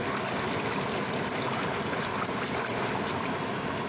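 Splashing as a hand swishes a small die-cast toy car back and forth in shallow river water to wash the mud off it, a quick run of small splashes over the steady rush of the flowing river.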